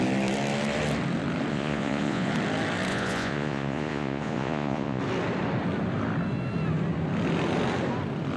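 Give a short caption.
Several sport quad (ATV) engines running hard and revving as they race an indoor dirt track, their pitch rising and falling through the corners and jumps.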